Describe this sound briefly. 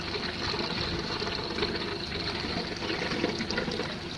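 Tour boat's engine idling steadily while the boat sits beside a crocodile in the river, with a few faint high chirps over it.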